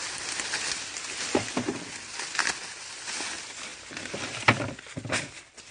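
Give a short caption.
Dry cornstalks and brittle leaves rustling and crackling as ears of corn are pulled and snapped off by hand.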